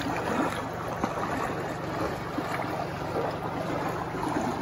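Small shallow stream running over a rocky bed: a steady rush and trickle of water.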